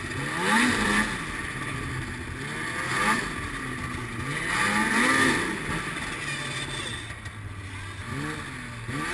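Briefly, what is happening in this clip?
Snowmobile engine under the rider, revving up again and again as the throttle is opened and let off.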